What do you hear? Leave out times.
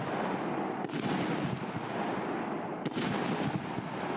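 A 19-shot, 50 mm consumer firework battery (cake) firing shot after shot.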